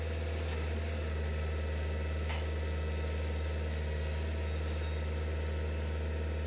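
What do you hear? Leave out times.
An engine running steadily at constant speed.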